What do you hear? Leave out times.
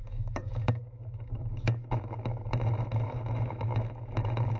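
Ride noise from a handlebar-mounted GoPro Hero 4 on a moving bicycle: a steady low rumble of tyre, wind and handlebar vibration, broken by frequent knocks and rattles as the bike goes over bumps in the road.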